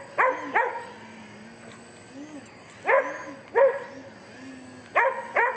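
A dog barking sharply at a hovering electric RC plane, seven barks in three quick groups: three at the start, two about three seconds in, two just after five seconds. Under the barks the plane's brushless motor and propeller hum steadily, the pitch wavering up and down as the throttle is worked to hold the hover.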